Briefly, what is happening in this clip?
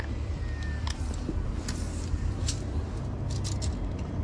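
Steady low rumble, with scattered light clicks and taps from a tape measure being handled over pine boards.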